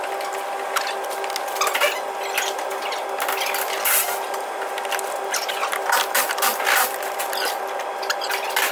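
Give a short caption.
Irregular clicks and knocks of plastic clips, electrical connectors and the plastic fuse box and battery cover housing being unclipped and lifted out of a car's engine bay.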